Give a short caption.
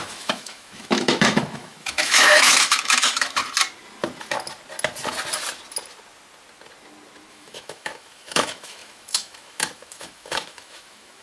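A small cardboard retail box being handled and opened, its seal slit with a small metal tool and a plastic inner tray taken out: irregular scrapes, taps, clicks and rustles.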